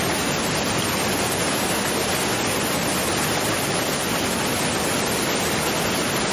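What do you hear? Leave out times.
Waterfall: a steady, unbroken rush of falling water, fuller in the low range.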